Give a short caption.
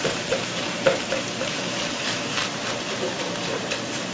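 Ground chicken sizzling as it starts to fry in a nonstick skillet on medium-high heat, with a silicone spatula breaking it up, scraping and tapping the pan.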